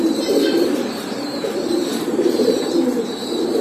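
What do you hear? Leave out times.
A flock of domestic pigeons cooing continuously, many low overlapping coos, with a few sharp clicks here and there.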